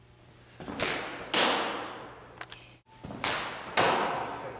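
Pitched softballs smacking into a catcher's mitt twice, each loud pop preceded about half a second earlier by a lighter knock, with the echo of a large indoor hall after each.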